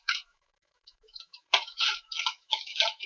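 Foil wrapper of a basketball trading-card pack crinkling and tearing as it is ripped open by hand. It comes in irregular crackly bursts, with a brief lull about half a second in.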